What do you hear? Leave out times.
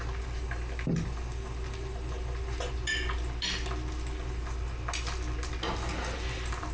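Egg frying in a cast iron skillet: a faint oil sizzle with scattered small pops and ticks over a steady low hum. A metal spatula clinks against the pan now and then.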